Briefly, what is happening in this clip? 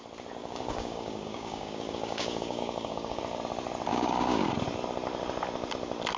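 Top-handle chainsaw cutting through a western hemlock stem at full throttle in several bursts, revving up and dropping back to a lower idle between cuts.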